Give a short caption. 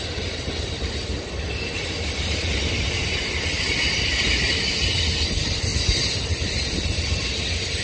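Amtrak Superliner passenger cars rolling past on curved track.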